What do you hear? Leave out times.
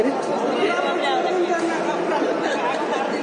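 Many people talking at once in a large indoor sports hall: a steady, unbroken babble of overlapping voices.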